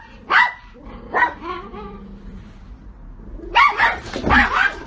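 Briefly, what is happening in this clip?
A dog barking.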